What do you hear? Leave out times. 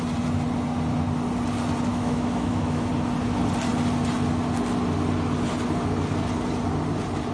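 HFM-2000 ball fiber machine running.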